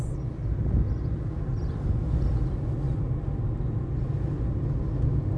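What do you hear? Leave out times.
Car driving on city streets, heard from inside the cabin: a steady low rumble of road and engine noise.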